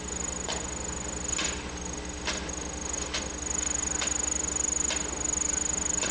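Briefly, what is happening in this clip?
Crickets trilling steadily in a high pitch.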